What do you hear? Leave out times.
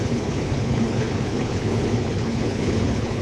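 Steady running noise of a Rusich (81-740/741) articulated metro train, heard from inside the passenger car as it travels between stations: an even rumble of wheels and running gear on the track.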